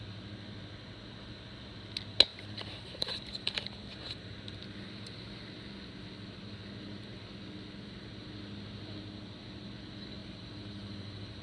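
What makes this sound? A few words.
water splash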